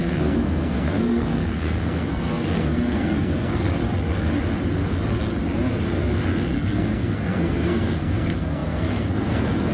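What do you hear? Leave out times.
Several 250cc four-stroke supercross bikes running on the track at once, their engines revving together in a steady, dense din.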